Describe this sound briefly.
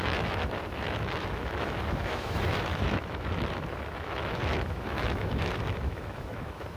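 Wind buffeting the microphone of a camera on a moving vehicle, rising and falling in gusts over a steady low rumble of engine and road.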